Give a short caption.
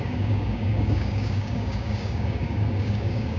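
Sr1-hauled Intercity train running on the track: a steady low rumble of wheels on rail, broken by short clacks and knocks as the wheels cross rail joints and switches.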